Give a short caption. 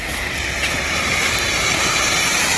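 A car passing on a wet, slushy road.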